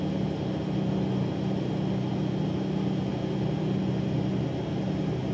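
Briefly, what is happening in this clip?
Steady machine hum: a low drone with a faint high whine over it.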